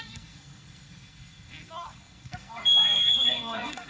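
A referee's whistle blown once, a short steady high blast about three seconds in, the loudest sound here, over people talking.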